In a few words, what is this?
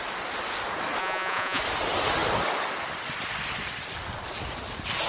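waves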